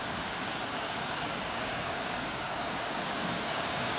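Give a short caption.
Road traffic on a wet street: cars and city buses passing, their tyres hissing on the wet asphalt.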